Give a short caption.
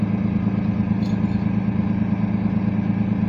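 A vehicle engine idling steadily, a low, even hum.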